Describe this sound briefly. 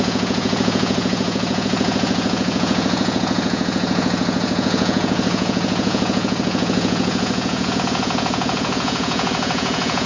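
Sawmill band saw running and ripping timber boards: a steady, loud machine drone with the rasping hiss of the blade in the wood, which swells and eases as each board is fed through.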